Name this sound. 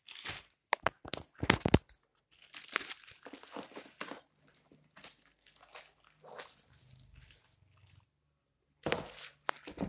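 plastic bag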